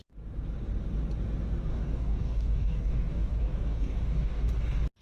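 Inside a moving car's cabin: a steady low rumble of engine and road noise. It cuts out briefly about a third of half a second in and again near the end.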